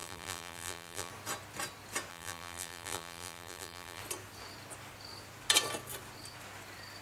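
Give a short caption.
Small hand socket ratchet clicking in bursts as bolts holding a number plate are tightened, with short runs of quick ticks and a few louder metal clicks.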